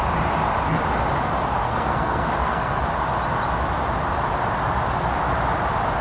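Outdoor countryside ambience: a steady distant hiss with a low rumble beneath, and a few faint, short bird chirps about two and a half to three and a half seconds in.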